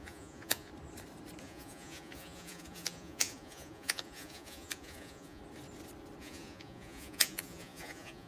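Sharp plastic clicks and snaps of a DJI Mavic Air battery's plastic shell and end cover being pressed back together by hand, several separate clicks spread unevenly, the loudest near the end.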